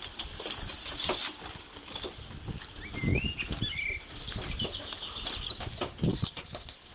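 Wheelbarrow loaded with kettlebells and weight plates being pushed over block paving: irregular knocks and clunks from the wheel, load and footsteps. A bird chirps briefly about three seconds in.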